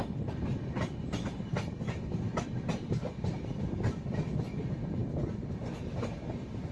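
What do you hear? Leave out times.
Moving Indian Railways passenger train heard from an open coach doorway: a steady low rumble of running wheels, with sharp, uneven clacks of the wheels passing over rail joints.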